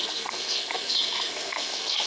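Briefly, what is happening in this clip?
Garden birds chirping over and over in short falling notes, with a few sharp light clicks from hands working on a model locomotive as its body is screwed on.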